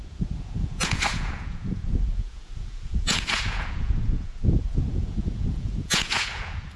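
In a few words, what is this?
rifle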